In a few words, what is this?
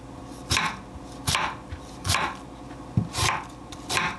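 knife chopping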